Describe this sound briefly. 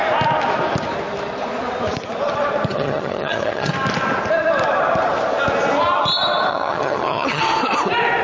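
Indoor football match: players' voices shouting and calling, with repeated thuds of the ball being kicked on artificial turf inside an inflatable sports dome.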